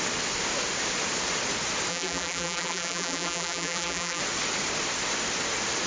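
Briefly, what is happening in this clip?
Small waterfall spilling over mossy rock into a shallow pool: a steady rush and splash of falling water.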